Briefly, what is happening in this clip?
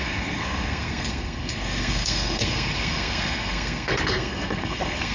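A handful of light clicks and knocks as a wooden strip is handled and set down on a miter saw's table against the fence, over a faint steady hiss; the saw is not running.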